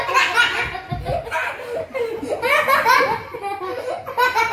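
Several young girls laughing hard together, in repeated bursts.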